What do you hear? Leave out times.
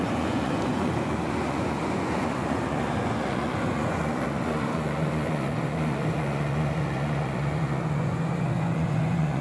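Combine harvester running while cutting wheat: a steady engine hum under a broad rushing noise from the cutting and threshing works, growing gradually louder.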